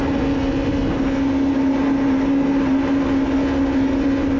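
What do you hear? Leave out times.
Personal watercraft engine running at a steady cruising speed.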